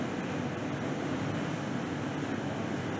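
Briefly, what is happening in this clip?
ÖBB Cityjet electric multiple unit (Siemens Desiro ML) arriving at a station platform. As it slows.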